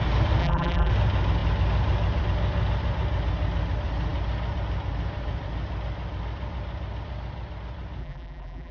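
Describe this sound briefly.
1964 MGB's 1.8-litre B-series four-cylinder engine with twin SU carburettors idling steadily, heard at the open engine bay.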